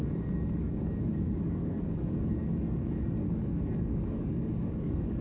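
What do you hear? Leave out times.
Steady cabin drone of an Airbus A330-200 with GE CF6-80E1 engines: a loud low rumble with a few steady humming tones, unchanging throughout.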